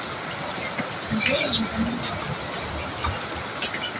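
Steady rain falling, with short high bird chirps scattered through and a brief louder call about one and a half seconds in.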